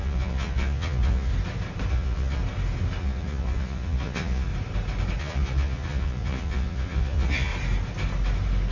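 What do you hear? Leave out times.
A steady low rumble with scattered light clicks and knocks.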